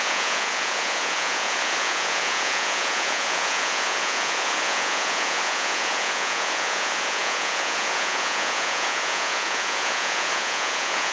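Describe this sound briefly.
Heavy rain falling steadily on a greenhouse's 80-micron UV plastic roof sheeting: a dense, even rush of drops that does not let up.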